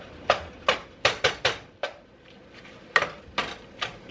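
A meat chopper utensil knocking and scraping against a stainless steel skillet as it breaks up browning ground turkey and onion. About a dozen sharp, irregular knocks, with a pause of about a second midway.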